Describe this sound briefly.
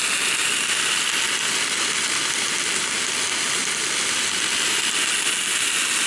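Sausages sizzling in a frying pan.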